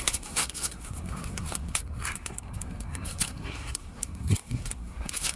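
Leafy tree branches rustling and twigs crackling as a person climbs and grips limbs, a scatter of irregular sharp clicks and snaps with no steady saw rhythm.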